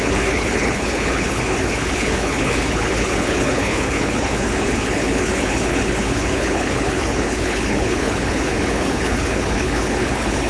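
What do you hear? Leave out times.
Tea-processing machinery running in the factory: a loud, steady mechanical drone from the screw spreader and conveyor that lay cut tea leaf onto the fermenting bed.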